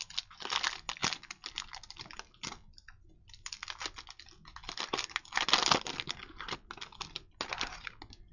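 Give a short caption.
Plastic cello wrapper of a Panini Prizm football card pack crinkling and tearing as it is opened by hand, in several bursts of crackling.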